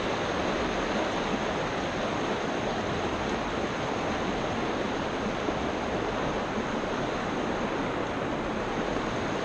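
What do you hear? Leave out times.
Shallow river current rushing steadily over rocks and riffles.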